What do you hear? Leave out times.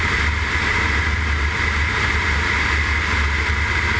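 Grumman Ag Cat biplane's engine and propeller running in flight, heard from a camera on the wing's spray boom, so heavy wind rush and buffeting lie under it. Over the landing approach a whine slowly falls in pitch while a higher tone holds steady.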